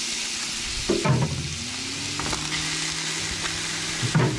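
Raw ground meat sizzling steadily in a hot frying pan as it is broken up and spread out with a utensil, with two short louder moments about a second in and near the end.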